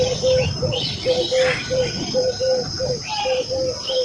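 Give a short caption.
Birds chirping and calling over a steady high insect drone, like crickets.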